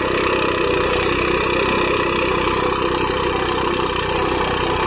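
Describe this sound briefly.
Motorised rice thresher (perontok padi) running steadily as rice stalks are fed into its drum.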